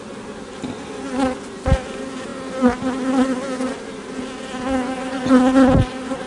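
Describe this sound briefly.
Honey bees buzzing steadily around an open hive, the buzz swelling briefly several times. A few light knocks of wooden hive frames being handled.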